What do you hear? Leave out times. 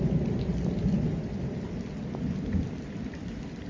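Thunderstorm: steady rain falling.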